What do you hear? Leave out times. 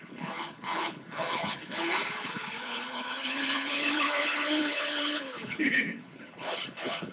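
Two-stroke gas engine of a 1/5-scale short course RC truck, very loud, revving up and down as the throttle is worked around the dirt track.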